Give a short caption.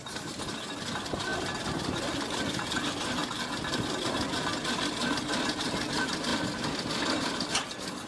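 John Fowler steam traction engine moving slowly past under steam, with a steady, dense mechanical clatter of many quick knocks from its motion and gearing.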